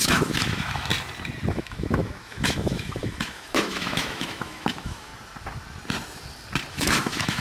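Aerial fireworks going off in quick, irregular succession: a rapid series of sharp bangs, each trailing off in a low rumbling echo.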